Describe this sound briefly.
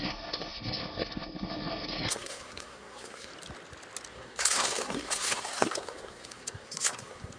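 Steady rush of a shallow river, broken by loud bouts of splashing as a large trout is wrestled and grabbed by hand in the water.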